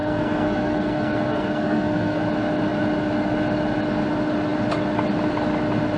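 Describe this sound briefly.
Steady machine hum with a hiss and a constant held tone, like a fan or blower running, with a couple of faint clicks.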